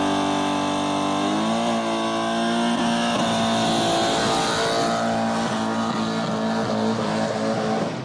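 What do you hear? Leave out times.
Car engine revving hard and held at high revs for a burnout.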